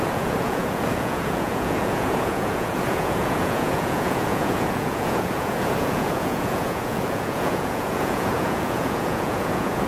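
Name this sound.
rain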